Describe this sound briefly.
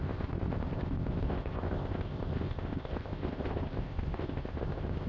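A 1991 Kawasaki Voyager's inline-four engine pulling away from a stop.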